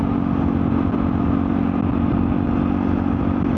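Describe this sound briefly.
Yamaha scooter's engine running at a steady cruise, a constant hum over a low rumble of wind and road noise.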